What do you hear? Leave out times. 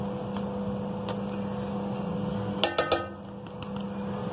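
Rice being tipped and spread in an aluminium cooking pot over a steady low hum.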